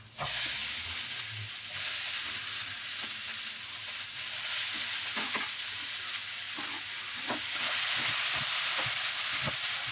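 Sliced red and green bell peppers sizzling steadily as they fry in olive oil in a frying pan, with a few short scrapes and knocks as they are stirred.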